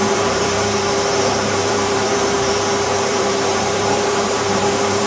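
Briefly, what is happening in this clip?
Philco Ford WE952 front-loading washing machine turning its drum of laundry during a regular 60 °C wash: a steady motor hum with a held mid-pitched whine and a hiss.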